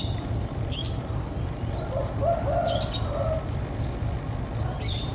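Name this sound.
bird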